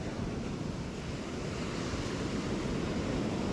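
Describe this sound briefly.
Ocean surf breaking and washing up the beach, with wind buffeting the microphone.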